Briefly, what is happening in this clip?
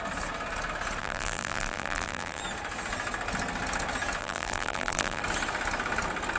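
Diesel engines of a Massey Ferguson 241 DI tractor and a JCB backhoe loader running steadily.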